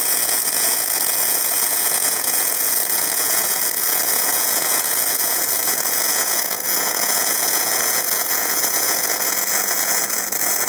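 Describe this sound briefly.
Harbor Freight Easy-Flux 125 flux-core wire-feed welder arc crackling steadily as a continuous bead is run where a stainless steel V-band clamp overlaps mild steel exhaust pipe.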